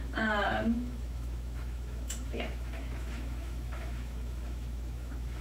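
A woman's brief laugh about half a second in, then a quiet small room with a steady low hum and a few faint clicks and rustles.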